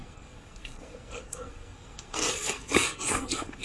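Shell of a boiled spiny lobster being broken and pulled apart by hand. A few light clicks come first, then a run of sharp crackles in the second half.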